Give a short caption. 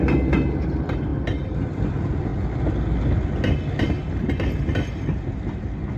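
G22 diesel-electric locomotive approaching and passing at close range.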